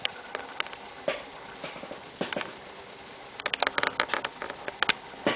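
Close handling noise on a compact camera: irregular light clicks and taps, a few scattered at first and coming thick and fast from about three and a half seconds in, as a tarantula crawls against the hand and camera.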